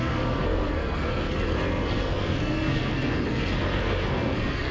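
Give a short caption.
Kawasaki KLX300's single-cylinder four-stroke engine pulling as the dirt bike is ridden, its pitch rising and falling with the throttle.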